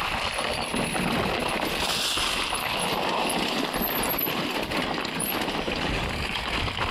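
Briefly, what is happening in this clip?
Mountain bike riding down a rough, rocky trail: a constant clatter of tyres over stones and the bike's chain and frame knocking.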